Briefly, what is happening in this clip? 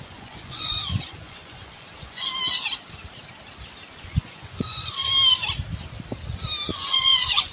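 Northern lapwing calling over and over.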